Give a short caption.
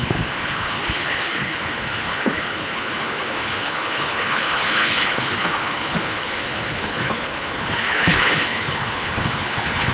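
Steam locomotive starting away slowly with its cylinder drain cocks open: a loud steady hiss of escaping steam.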